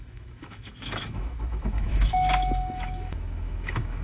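Keys jangling in a cargo van's ignition, with a single steady beep about a second long near the middle. A low engine hum comes in about a second in and runs on underneath.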